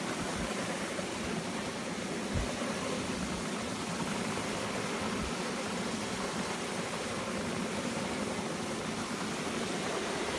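Steady hiss of a dog sled's runners gliding over packed snow as the husky team pulls it along, with a few soft low bumps.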